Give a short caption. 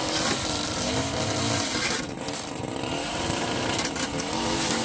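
Small gasoline engine of lawn equipment running, its pitch wavering up and down.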